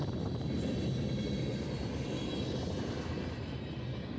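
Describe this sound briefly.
Cars of a passing BNSF freight train rolling by: steady noise of steel wheels running on the rails.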